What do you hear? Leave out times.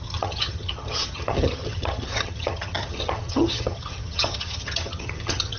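Close-up chewing and crunching of crispy deep-fried pork knuckle (crispy pata), with short sharp crackles throughout.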